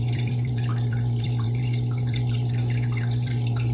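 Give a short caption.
Home aquarium: a steady low hum from its pump.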